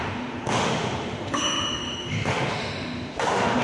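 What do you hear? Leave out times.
Badminton rackets striking a shuttlecock back and forth in a rally.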